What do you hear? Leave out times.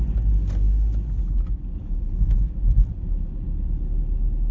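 Steady low rumble of engine and road noise inside a moving car's cabin.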